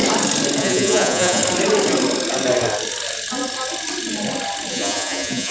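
Continuous, dense ratchet-like rasping clatter from hands working at the base of a large wooden coffin, fading out near the end, with voices talking underneath.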